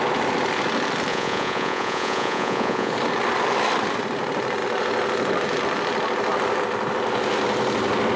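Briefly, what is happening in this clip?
Top Fuel Harley-Davidson V-twin drag bikes running loud and steady at the starting line, with a few short throttle blips.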